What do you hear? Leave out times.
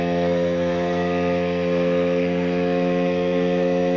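Mosquito Air ultralight helicopter's engine and rotor running steadily in flight, heard from on board: a loud, even drone made of several steady tones.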